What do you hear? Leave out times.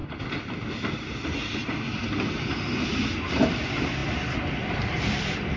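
Saddle-tank steam locomotive running slowly past at close range.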